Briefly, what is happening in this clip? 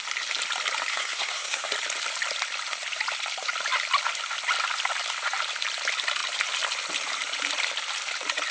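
Water splashing and trickling in a basin as quinces are rubbed and rinsed by hand, with small knocks of the fruit.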